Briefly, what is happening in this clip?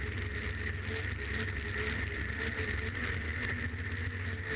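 Streetstock race car's engine running hard under racing load, heard from inside the cockpit: a loud, heavy rumble whose pitch rises and falls again and again as the throttle is worked around the oval.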